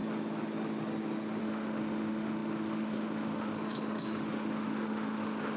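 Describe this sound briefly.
Large diesel engine of a river passenger launch running steadily, a low droning hum over a haze of water and wind noise.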